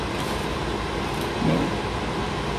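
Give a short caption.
Metal serving tongs handling crispy fried pig-ear pieces between a glass bowl and a platter.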